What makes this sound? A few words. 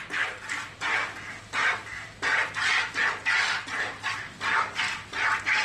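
milking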